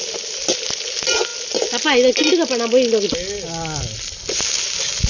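Shallots, garlic and green chillies sizzling in hot oil in a large metal pot, stirred with a slotted metal ladle that scrapes and clicks against the pot. The sizzle grows louder near the end.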